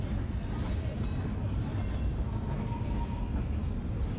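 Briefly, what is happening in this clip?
1906 double-decker tram running along its rails, heard from its roof: a steady low rumble of wheels and running gear.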